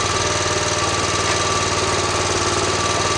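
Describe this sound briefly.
A small engine of the ATV and crane-trailer setup runs steadily at a constant speed.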